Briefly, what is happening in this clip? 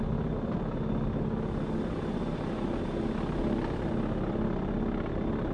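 Rochers-de-Naye cogwheel railcar running downhill, a steady mechanical drone of its motors and rack gearing with a faint high whine.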